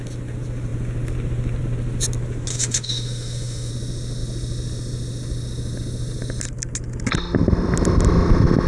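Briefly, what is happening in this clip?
Harbor Breeze Armitage hugger ceiling fan running, its motor giving a steady low hum.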